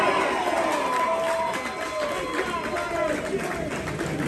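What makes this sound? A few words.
baseball bat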